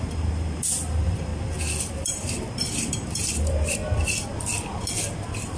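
A hand stirring a plateful of small crabs (crablets) on a ceramic plate: scattered light clicks and rattles of the crab shells against each other and the plate, over a faint low hum.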